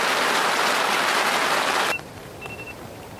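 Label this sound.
rain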